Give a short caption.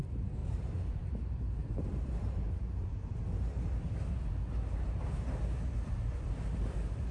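Wind buffeting the microphone: a steady, heavy low rumble.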